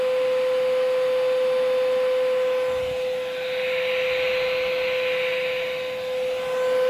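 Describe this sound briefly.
Hoover Rhapsody cordless stick vacuum switched on with a click.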